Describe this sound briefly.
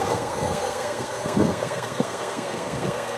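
Small radio-controlled truck's electric motor and gearbox whining as it drives on concrete while towing a metal trailer, the whine rising and falling in pitch as it speeds up and slows, with tyres rolling on the concrete.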